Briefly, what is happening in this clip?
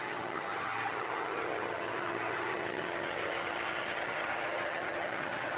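Tractor engine running steadily while driving a silage chaff cutter, with the cutter's high whirring and hiss as green fodder is fed in and chopped.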